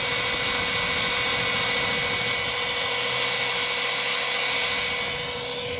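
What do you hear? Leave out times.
Homemade outboard motor driven by an old Ryobi 18-volt cordless drill motor, running under load with a steady whine as it pushes an inflatable pontoon boat.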